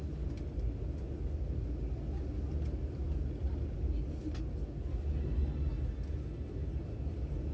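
Inside the carriage of a CRH high-speed train running on the line: a steady low rumble from the running gear and track, with a faint click about four and a half seconds in.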